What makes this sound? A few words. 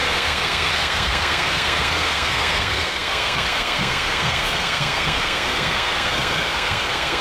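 laptop fan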